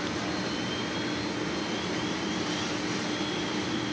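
Fire engine running its pump at a working house fire: a steady, loud engine drone with a held hum.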